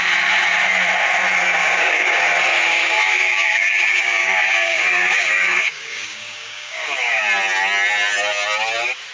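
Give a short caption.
Angle grinder with a cutting disc cutting through a clamped steel bar.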